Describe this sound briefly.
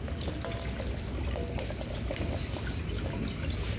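Low steady trickle of water. A few faint sharp clicks and taps sound over it, from live climbing perch fry flipping in a steel bowl on a scale.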